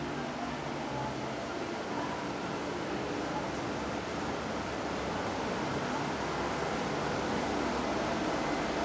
walking on the promenade. sounds of tourists enjoying the day, having food at the restaurants. walking into a passage under the buildings, passing near a window of a kitchen and a huge vent.